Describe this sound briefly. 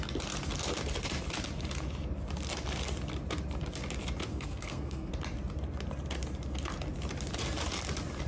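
A white paper gift bag being folded shut and sealed with a sticker: paper rustling and creasing, with many small irregular taps and clicks on the countertop.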